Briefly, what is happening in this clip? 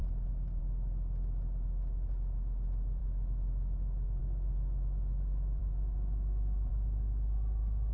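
MAN TGX 18.440 truck's diesel engine running while driving, with road noise.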